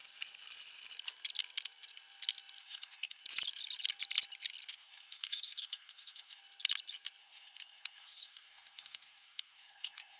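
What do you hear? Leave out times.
Scratchy rubbing and scraping of timber being hand-sanded and handled, with many scattered clicks and light knocks of wood.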